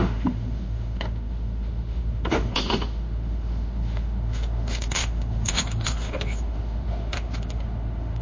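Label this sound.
metal tool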